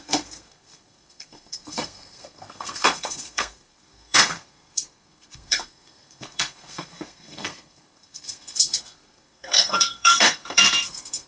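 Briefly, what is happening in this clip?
Stainless-steel chopsticks and a spoon tapping and clinking against bowls and dishes: scattered light taps.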